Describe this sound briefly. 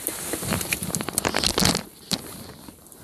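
Loud rustling and crackling of clothing and handling right against the microphone as the angler moves about in front of it, in two spells with sharp crackles.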